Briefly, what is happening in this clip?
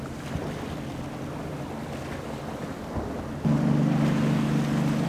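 Cigarette Racing center-console powerboat's quad outboard engines running at speed, a steady low drone over rushing water, with wind on the microphone and a few short knocks.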